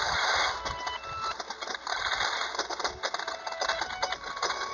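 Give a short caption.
Industrial twin-shaft shredder crushing a plastic soda bottle, the audio played backwards.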